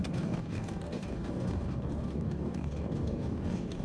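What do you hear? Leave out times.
Moving vehicle's engine and road noise, a steady low rumble whose engine note shifts now and then.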